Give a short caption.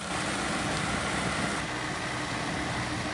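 Tractor engine running with a hydraulic boom mower's cutting head spinning as it mows grass.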